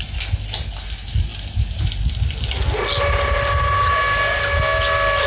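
A long, steady horn-like tone starts about three seconds in and holds for nearly three seconds, over a low rumble with scattered ticks.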